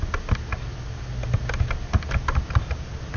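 Computer keyboard being typed on: an irregular run of quick key clicks, a few keystrokes a second.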